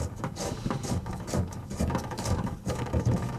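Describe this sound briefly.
Irregular rubbing, scraping and clicking as a hand turns the nut on a tap's copper supply pipe, unscrewing it from the brass tap tail close to the microphone.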